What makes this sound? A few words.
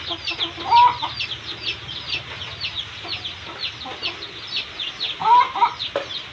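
chick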